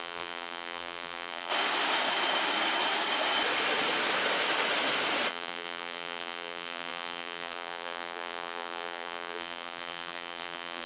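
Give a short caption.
Steady outdoor forest ambience: the even rush of a stream, with faint high insect tones held underneath.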